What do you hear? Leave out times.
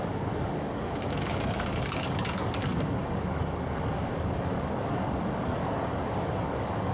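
Steady outdoor background rumble of distant traffic.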